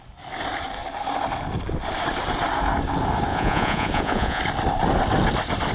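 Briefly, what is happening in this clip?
Cyclone electric bike kit motors whining steadily under high power while the rear tyre spins on loose gravel, with wind rumbling on the microphone.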